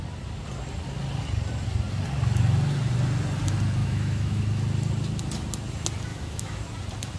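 Engine rumble of a motor vehicle passing, swelling about one and a half to two and a half seconds in and fading again near the end.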